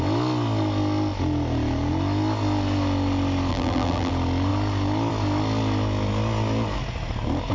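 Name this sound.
motorcycle engine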